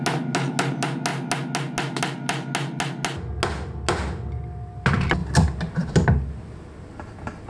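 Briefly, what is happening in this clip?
A hammer striking a hammer-type crimping tool to crimp a copper cable lug.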